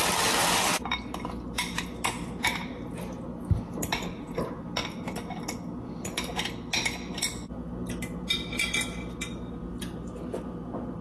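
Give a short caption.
Kitchen food prep.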